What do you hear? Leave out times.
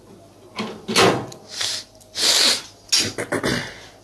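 A run of sharp knocks and clunks.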